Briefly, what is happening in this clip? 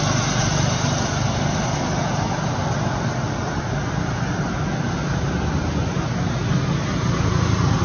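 Road traffic noise: a steady rumble and hiss of passing vehicles, cut by two brief dropouts to silence.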